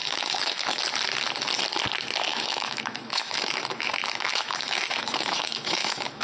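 Foil trading-card pack wrapper crinkling and tearing as it is opened by hand, easing off near the end as the cards come out.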